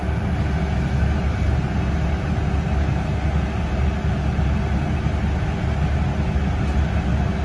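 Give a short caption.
Steady low rumble inside a London double-decker bus, heard from the upper deck as the bus runs slowly and stands in traffic, with a faint steady hum over it.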